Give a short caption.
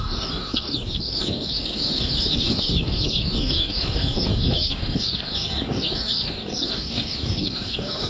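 A shipping box of baby chicks peeping: dozens of short, high, falling cheeps overlapping without a break, over a low rumble.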